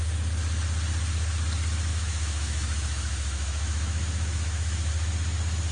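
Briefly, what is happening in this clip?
Small boat's motor running steadily with a low, even drone.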